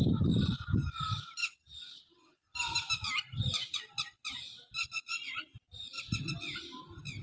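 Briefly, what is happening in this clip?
Clear plastic packaging crinkling and rustling as it is handled and pulled open, in irregular bursts.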